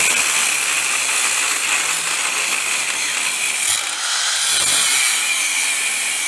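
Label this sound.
angle grinder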